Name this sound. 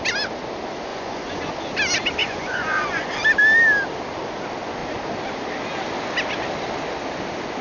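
gull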